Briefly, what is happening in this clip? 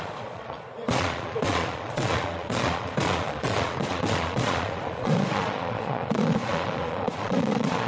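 Daytime aerial fireworks going off: two single loud bangs.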